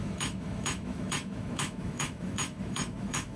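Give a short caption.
Hand hammer forging a red-hot steel bar on a steel anvil.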